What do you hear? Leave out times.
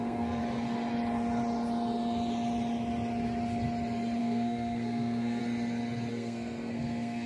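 A steady mechanical drone: several fixed tones held over a low rumble, with a slow swirling quality in the upper range.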